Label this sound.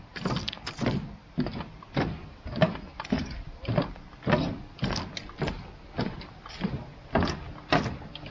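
footsteps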